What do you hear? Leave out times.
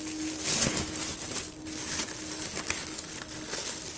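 Thin plastic wrapping crinkling and crackling in irregular surges as hands peel and crumple it off a chub of raw ground beef.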